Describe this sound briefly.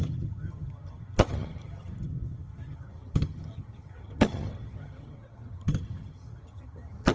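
T-Sky 'Smack Down' 200-gram consumer firework cake firing.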